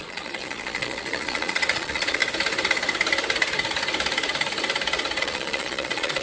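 A 1970s Singer sewing machine stitching at a steady speed, its needle and mechanism making a fast, even clatter that grows louder about half a second in.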